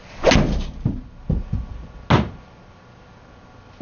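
An Adams MB Pro Black 6-iron strikes a Callaway practice ball off a hitting mat about half a second in, with the ball smacking straight into the simulator's impact screen. A few softer thuds follow, then a second sharp knock a little over two seconds in.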